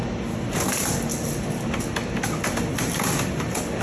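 Plastic clicks and knocks as an activated-carbon filter is pushed into a Mitsubishi MJ-EHV250JT-TW dehumidifier's filter bay and snapped into place. There is a short clatter about a second in, then a run of separate sharp clicks in the second half, the loudest about three seconds in.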